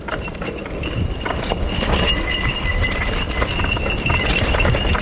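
Mountain bike rolling down a rocky dirt singletrack: tyres on loose stones and the bike rattling with many short knocks over the bumps, over a steady low wind rumble on the mounted camera. A steady high whine runs through it, growing louder about two seconds in.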